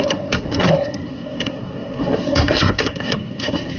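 Camper trailer's steel drop-down stabiliser leg being swung down and set, giving a handful of sharp clanks and clicks: two near the start, a pair a little over halfway, then lighter clicks.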